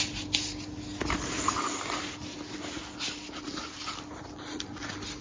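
Bar Keepers Friend cleaning powder shaken from its shaker canister onto a quartz worktop in a run of soft, uneven puffs and rattles. Near the end the canister knocks twice as it is set down on the worktop.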